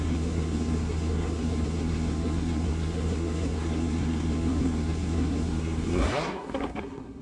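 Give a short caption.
Porsche Cayman S's 3.4-litre flat-six with sports exhaust idling steadily.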